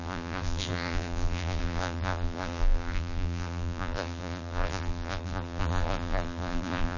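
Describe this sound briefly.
Close-miked eating: a person biting into and chewing crunchy food, with repeated crisp crunches and crackles over a steady low hum.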